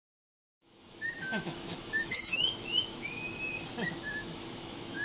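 Green parakeets chirping and whistling, short notes gliding up and down with a few sharp squawks, starting about a second in over a low steady hum.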